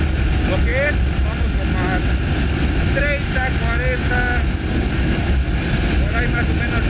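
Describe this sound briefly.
Motorcycle ridden at highway speed: a steady, loud rumble of engine and wind noise on the mounted microphone, with a voice-like sound coming and going over it.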